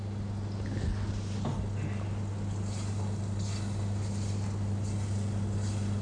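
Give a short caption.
Steady low hum, with faint sizzling and a few soft scrapes as water is added to simmering tomato sauce in a steel saucepan and stirred with a wooden spoon.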